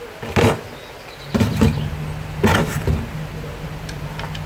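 Short scrapes and clicks of hands and a small tool on plastic as a rubber anti-vibration mount is worked into a Husqvarna chainsaw's plastic handle housing, with a few faint ticks near the end. A low steady hum starts about one and a half seconds in.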